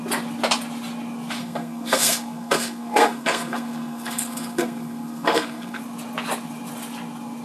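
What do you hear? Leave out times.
Disposable aluminum foil pans crinkling and knocking as battered chicken wings are shaken off and laid into them: irregular short crackles and clunks.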